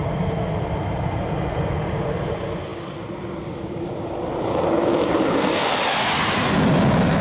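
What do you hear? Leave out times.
F-16 fighter jets' engines during takeoff, a continuous jet roar that swells and fades again several times as each aircraft passes.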